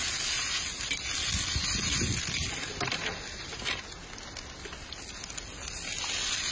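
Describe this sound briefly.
Oil sizzling in a large cast-iron kazan over a wood fire, with scattered sharp crackles and the scrape of stirring in the pan.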